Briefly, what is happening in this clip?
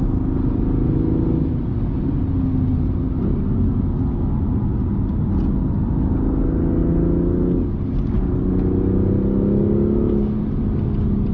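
BMW M2 CS's twin-turbo inline-six heard from inside the cabin under way on track, its pitch climbing and falling with the revs.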